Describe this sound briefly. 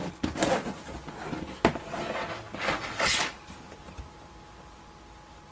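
A rotary cutter slicing fabric along an acrylic quilting ruler on a cutting mat, with the ruler and cutter shifted across the mat.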